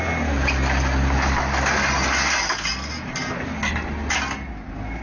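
An office desk being smashed up: sharp cracks, clinks and a longer crunching of breaking pieces, over the steady hum of a running engine.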